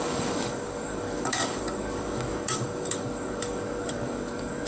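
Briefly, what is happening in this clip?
Table knife spreading cream cheese on a small crisp toast.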